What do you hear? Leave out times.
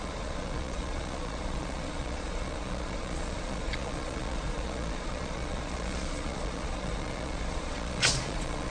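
Steady droning background noise.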